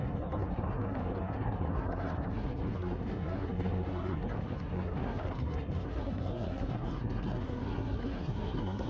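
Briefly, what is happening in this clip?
MGA race car's four-cylinder engine heard onboard at racing speed.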